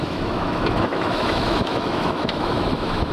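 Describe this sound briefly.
Strong wind blowing across the microphone: a steady rushing noise with brief crackles of buffeting.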